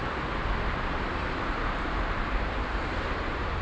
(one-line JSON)
{"title": "cologne, kalker hauptstraße, traffic under bridge", "date": "2009-06-25 13:48:00", "description": "soundmap nrw: social ambiences/ listen to the people in & outdoor topographic field recordings", "latitude": "50.94", "longitude": "7.02", "altitude": "50", "timezone": "Europe/Berlin"}